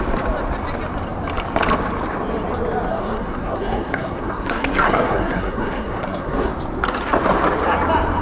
Plaça dels angels, MACBA
In front of the contemporary art museum, where skaters enjoy at all times of their own art.